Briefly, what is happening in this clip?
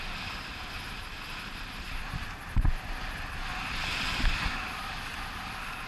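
Steady rush of air over the microphone of an action camera on a selfie stick, carried in flight under a tandem paraglider. A few sharp knocks stand out.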